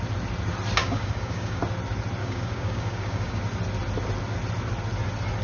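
Broccoli blanching in bubbling water in a frying pan, stirred with a nylon slotted spatula that clicks lightly against the pan about a second and one and a half seconds in, over a steady low hum.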